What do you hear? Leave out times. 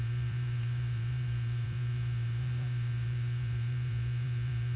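Steady low electrical hum.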